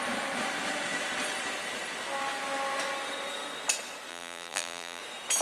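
Electric multiple unit local train running past on the rails, a steady rush of wheel noise with faint tones coming and going, slowly fading. Near the end, three sharp knocks about a second apart.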